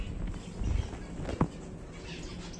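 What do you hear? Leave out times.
Star finches chirping and calling.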